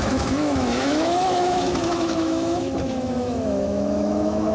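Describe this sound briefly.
Race car engine accelerating hard, its pitch climbing and dropping back at each gear change.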